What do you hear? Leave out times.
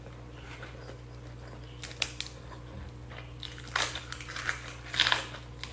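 Close-miked eating sounds: fingers tearing spicy chicken and squishing rice, with chewing.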